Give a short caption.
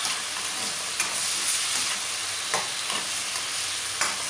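Chopped tomatoes, garlic and green onions sizzling in hot oil in a wok, with a steady hiss. A metal spoon scrapes and clinks against the pan at irregular moments as the mixture is stirred.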